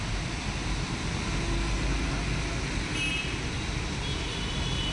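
Heavy rain pouring down on a road as traffic drives through it, tyres hissing on the wet surface and engines running. A high-pitched vehicle horn sounds briefly about three seconds in and again near the end.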